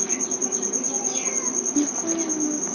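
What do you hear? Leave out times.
A cricket chirping in the background: a steady high-pitched tone pulsing rapidly and evenly, with no break.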